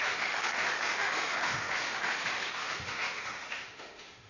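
Audience applauding: dense clapping that thins and dies away in the last second or so.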